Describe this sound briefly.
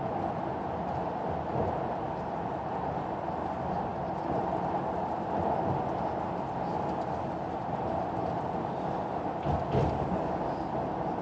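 Steady engine and road noise heard inside a moving intercity coach cabin.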